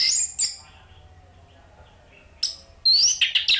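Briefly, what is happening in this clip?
Orange-headed thrush singing loudly in bursts of quick, varied whistled notes.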